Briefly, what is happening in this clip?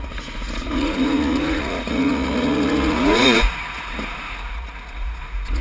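Dirt bike engine revving up and falling back again and again, with short gaps where the throttle is shut, over constant wind rumble on the microphone.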